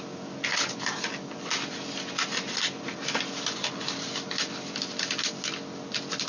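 Origami paper rustling and crinkling as it is folded and creased by hand: a string of short, crisp crackles, irregularly spaced, starting about half a second in and stopping near the end.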